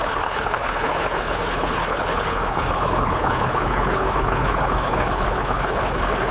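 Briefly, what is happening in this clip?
1981 White 2-105 tractor's diesel engine idling steadily.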